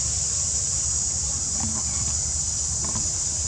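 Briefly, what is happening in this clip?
Steady high-pitched insect chorus droning without a break, over a low rumble.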